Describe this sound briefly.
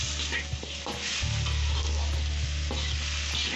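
Chicken, potato cubes and onions sizzling in hot oil in a wok while a metal spatula stirs and scrapes them around the pan, with many short scrapes and clicks.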